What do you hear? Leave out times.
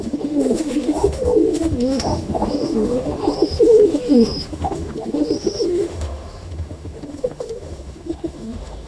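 Domestic pigeons cooing in a loft, a repeated low warbling coo.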